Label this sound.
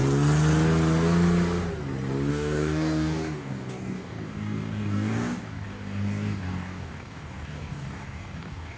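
diesel engine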